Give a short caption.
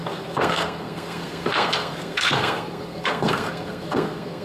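A man's steps on the rungs of a stepladder as he climbs down, and the ladder knocking as he takes hold of it to move it.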